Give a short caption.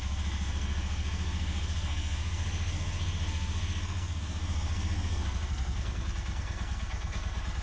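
Royal Enfield Himalayan's single-cylinder engine running at idle on the centre stand, in gear with the rear wheel and chain turning.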